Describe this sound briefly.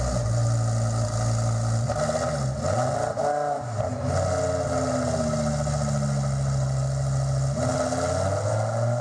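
Audi R8 LMS GT4's naturally aspirated 5.2-litre V10 running in place at a steady fast idle.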